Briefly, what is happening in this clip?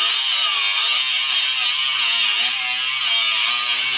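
Angle grinder with a cut-off disc cutting through steel plate: a loud, steady high whine whose pitch wavers as the disc bites.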